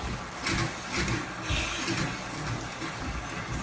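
Bare feet thudding and slapping on a tile floor as children jump up and down, in a rhythm of about two landings a second.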